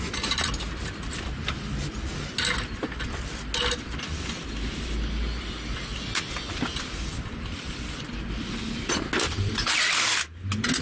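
Light metallic clicks and clinks as nuts and bolts are fitted by hand to a steel sprocket. Near the end, a drill with a socket in its chuck runs in two short spurts to spin the nuts down.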